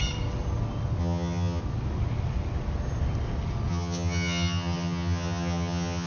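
Two short, high animal calls, one at the start and one about four and a half seconds in, over a steady low rumble.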